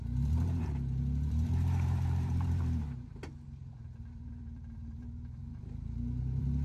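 Lifted four-door Jeep Wrangler's engine revving under load as it crawls up a rock pile: the revs rise about half a second in, hold for a couple of seconds and fall back, then rise again near the end. A single sharp knock comes between the two pushes.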